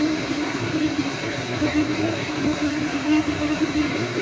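Loud bench fume extractor fan running steadily: an even rush of air with a constant hum.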